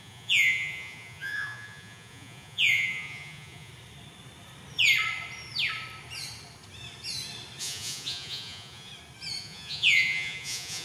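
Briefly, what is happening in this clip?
Birds calling.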